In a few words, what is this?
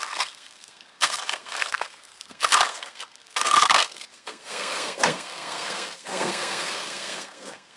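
shovel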